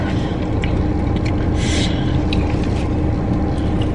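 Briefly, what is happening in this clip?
Steady low hum in a car cabin with a held drone throughout.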